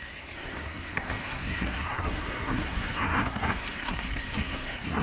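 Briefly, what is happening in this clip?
Mountain bike ridden over a dirt trail strewn with dry leaves: tyres rolling and crunching, with many small knocks and rattles from the bike over bumps and wind rumbling on the microphone.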